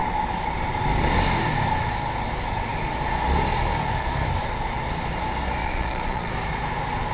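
Yamaha SZ-R single-cylinder motorcycle engine running steadily while the bike rides up a ramp, with a low rumble.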